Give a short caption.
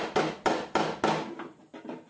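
Hammer blows on the crumpled steel inner fender and front apron of a crash-damaged Toyota Hilux, beating the bent panel back into shape.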